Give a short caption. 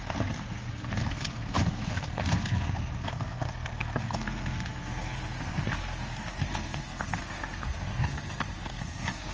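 Loose rocks crunching and clacking irregularly on a rocky mountain track, over the steady low running of a Suzuki Jimny's Renault 1.5 dCi diesel engine crawling in low-range first gear.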